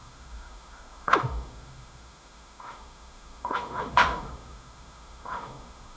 GJCR+HX Utena, Lietuva - Lake ice Andromeda
Utenos rajono savivaldybė, Utenos apskritis, Lietuva, January 2022